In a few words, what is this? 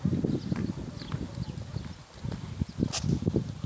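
horse hooves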